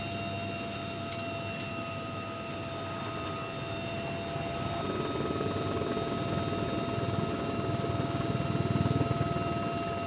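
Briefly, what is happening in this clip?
UH-1Y Huey helicopter in flight, heard from the open cabin door: a steady high whine with rotor rumble underneath.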